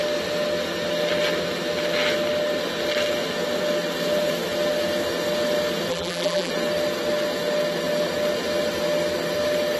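TIG welder arc running continuously, a steady hum with a constant tone and hiss, as a wastegate flange is welded onto a turbocharger exhaust housing.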